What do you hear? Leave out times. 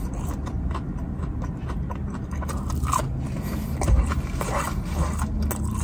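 Close-miked chewing and biting of McDonald's fast food, a chicken nugget among it: many small mouth clicks.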